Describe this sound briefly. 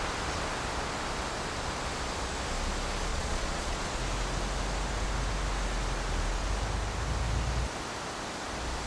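Steady rushing noise with a heavy low rumble from wind and vehicle noise on the microphone inside the vehicle.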